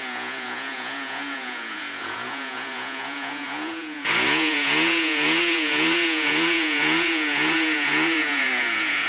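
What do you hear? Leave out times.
Bajaj Pulsar 180F's single-cylinder engine being revved in quick, even throttle blips.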